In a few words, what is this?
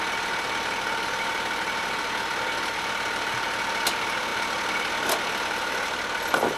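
fire engine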